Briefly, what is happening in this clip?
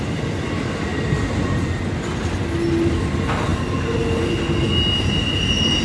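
Norfolk Southern freight train rolling past: a steady rumble of the cars, with wheels squealing in thin high tones that keep starting, stopping and shifting in pitch.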